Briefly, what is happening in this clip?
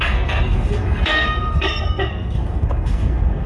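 Cast-iron 10-pound weight plates clanking against each other and the steel barbell sleeve as they are slid off.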